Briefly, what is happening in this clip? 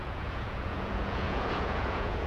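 Long-haul jet airliner on final approach passing close by.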